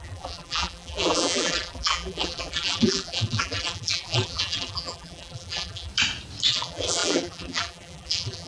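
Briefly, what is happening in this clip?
Close-miked chewing with many short, wet mouth clicks from a person eating rice and fish curry by hand, along with fingers mixing and wiping the rice on a steel plate.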